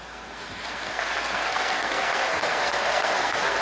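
Audience applause that starts softly and swells over the first couple of seconds, with a few sharp single claps standing out above it.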